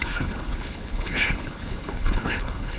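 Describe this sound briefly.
Dragon boat crew paddling in unison.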